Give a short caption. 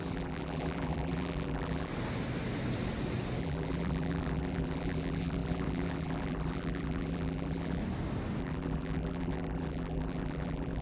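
Stream water rushing steadily beneath a metal grating where the water drains away, an even, unbroken rush of noise.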